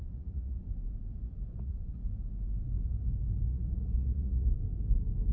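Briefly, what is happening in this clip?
Car driving in city traffic.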